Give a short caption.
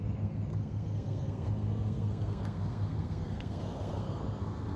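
Steady low drone of a boat's motor out on the water, under wind and the wash of waves.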